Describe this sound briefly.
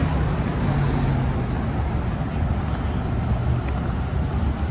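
City street traffic: a steady low rumble of vehicles.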